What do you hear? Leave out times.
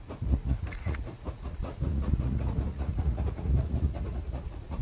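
Two QJ class 2-10-2 steam locomotives double-heading a train up a steep grade, their exhaust beats chuffing rapidly and out of step with each other, heard from far off.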